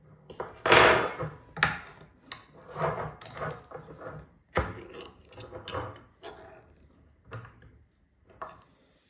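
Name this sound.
tin can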